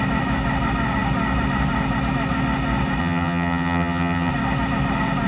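Steady low hum of a Fadal VMC5020A CNC vertical machining center standing idle, not cutting, with one constant tone held through it.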